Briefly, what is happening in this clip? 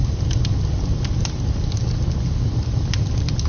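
Wood fire burning in a fireplace: a steady low rumble with frequent irregular crackles, pops and spits.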